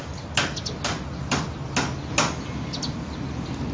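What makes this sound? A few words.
ticks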